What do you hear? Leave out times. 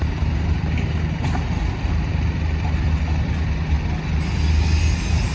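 Road traffic.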